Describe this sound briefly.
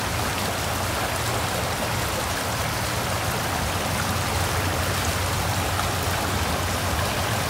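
Rain-swollen river in flood, its muddy water flowing fast and churning over submerged obstacles in a steady rushing sound.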